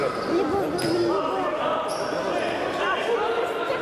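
Indoor futsal play: the ball is kicked and bounces on the hall's wooden floor, under a continuous mix of voices and shouts from players and spectators in the hall.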